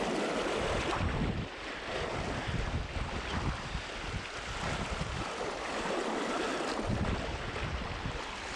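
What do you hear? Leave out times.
Steady rushing of river water over a riffle.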